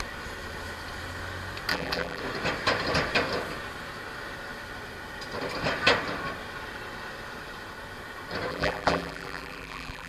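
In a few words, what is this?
wok and ladle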